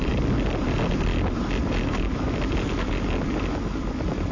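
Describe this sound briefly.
Wind rushing over a bike-mounted action camera's microphone, with road noise from bicycles riding at about 25 mph.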